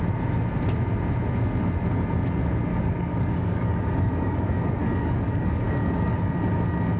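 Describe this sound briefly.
Inside the cabin of an Airbus A321 during takeoff: the jet engines run loud and steady at takeoff power, with a low hum and a high whine.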